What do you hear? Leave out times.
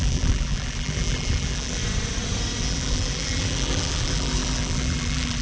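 Radio-controlled model helicopter in flight, its motor and rotor blades making a steady buzzing tone with several overtones whose pitch slides up and down as it manoeuvres and passes.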